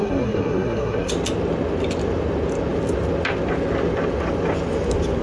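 A few light clicks and taps of a plastic pry tool and small parts handled on an opened smartphone and the desk, the sharpest about three and a half seconds in, over a steady low hum.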